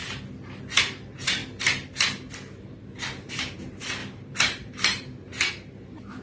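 Short plastic scrapes and clicks, about a dozen at irregular spacing, as tiles are pushed around a Rubik's Race sliding-tile puzzle, over a faint steady low hum.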